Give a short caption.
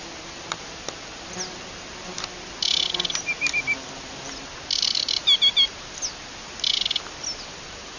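Aquatic warbler singing.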